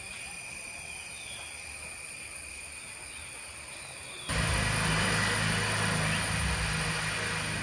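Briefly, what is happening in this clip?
Steady high-pitched drone of an insect chorus with a few faint chirps.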